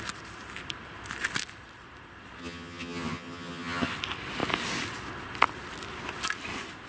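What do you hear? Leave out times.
Small three-tined hand cultivator and gloved hands digging through stony, gravelly soil: irregular scrapes with sharp clicks of small stones knocking together.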